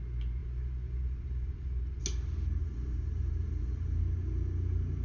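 A butane torch lighter clicks alight about two seconds in, and its jet flame then burns with a low rumble as a cigar is lit, over a steady low room hum.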